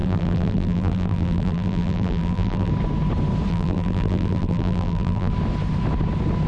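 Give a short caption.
Tour boat running at speed, with a steady low engine drone and a thin steady whine, under wind buffeting the microphone and the rush of the wake.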